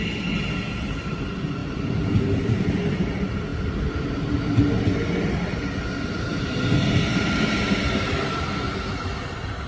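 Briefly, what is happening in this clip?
Class 463 Siemens Mireo electric multiple unit running past along the platform, the rumble of its wheels on the rails under a whine from its electric traction drive that rises and falls.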